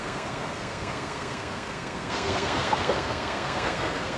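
Steady rush of flowing river water, becoming brighter and a little louder about halfway through.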